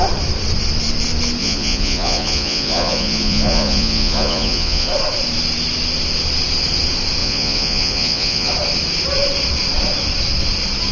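Continuous high-pitched chirring of summer insects, with a pulsing beat for a couple of seconds near the start. Short, fainter lower calls come and go beneath it.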